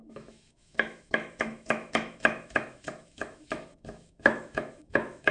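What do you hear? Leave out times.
Chef's knife chopping green stems on a wooden cutting board.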